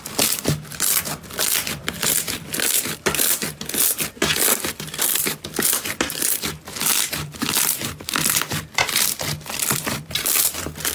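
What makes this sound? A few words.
slime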